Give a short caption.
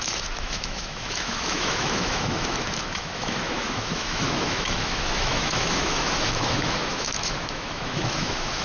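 Small waves breaking and washing over a pebble shore, rising and falling, with wind blowing on the microphone and a few scattered small clicks.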